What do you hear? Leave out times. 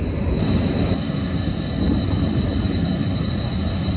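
Steady low rumble with a faint constant high whine: wind on the microphone over the drone of an offshore production platform's machinery.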